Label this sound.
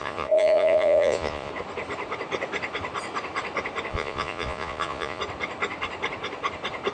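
dog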